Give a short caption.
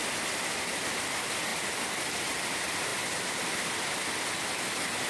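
Heavy rain pouring steadily, a dense even hiss, with drops splashing into standing floodwater.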